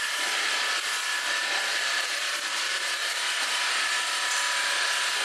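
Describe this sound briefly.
Steady machinery noise of a factory hall: an even hiss with a faint steady whine running under it.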